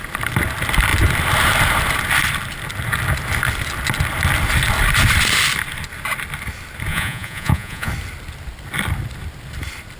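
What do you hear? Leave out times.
Skis running through deep powder snow.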